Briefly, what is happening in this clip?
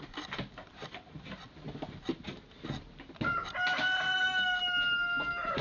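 A machete blade scraping and clicking as it peels the skin off a cassava root.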